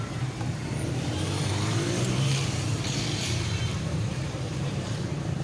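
Steady low rumble of street traffic and engines, with faint voices mixed in.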